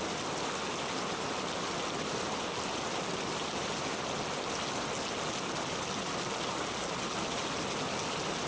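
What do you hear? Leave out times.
Steady rain falling: an even hiss with the fine patter of individual drops striking surfaces, unchanging in strength.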